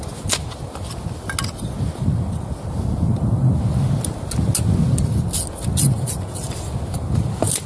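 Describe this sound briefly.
A large knife splitting kindling sticks against a wooden chopping block, making sharp wooden knocks.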